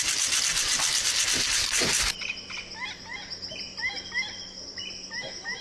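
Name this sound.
insects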